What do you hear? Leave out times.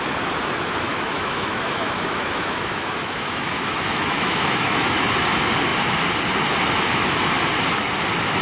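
Twin Falls, a 31-foot waterfall, pouring over a rock ledge into its pool.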